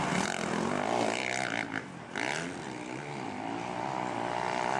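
Several motocross bikes racing, their engines revving up and down over one another, with a brief drop in sound about two seconds in.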